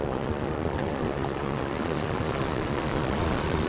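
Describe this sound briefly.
Ocean surf washing over and around a rock ledge, with wind buffeting the microphone.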